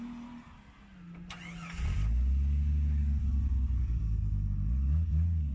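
Off-road 4x4's engine revving up and down, then about one and a half seconds in it goes to hard throttle and holds loud and steady, with a couple of short dips in revs near the end. A brief noisy burst comes just before the engine opens up.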